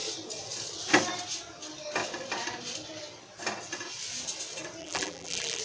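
Silicone spatula knocking and scraping against a non-stick frying pan as a folded rice-flour pancake is turned and pushed around to brown, a handful of sharp knocks, the loudest about a second in.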